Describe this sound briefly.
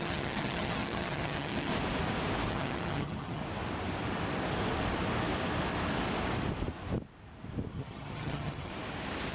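Wind buffeting the microphone over a steady rush of ocean surf.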